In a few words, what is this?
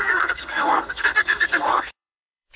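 frogs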